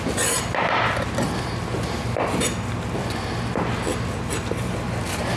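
Chef's knife slicing green onions on a wooden cutting board: a few separate knocks of the blade on the board, then a run of quick, light taps near the end.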